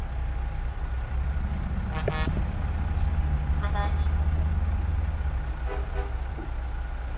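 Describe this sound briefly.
Heavy truck diesel engines idling with a steady deep rumble.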